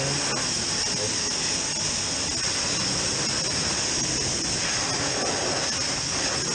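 High-pressure washer lance spraying a continuous jet of water onto a dirt bike's front wheel and the concrete floor: a steady hiss.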